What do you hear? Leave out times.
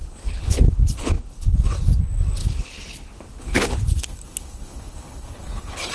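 Absima Sherpa 1:10 scale RC crawler climbing over tree roots: irregular low thumps and sharp clicks as its tyres and body knock over the roots.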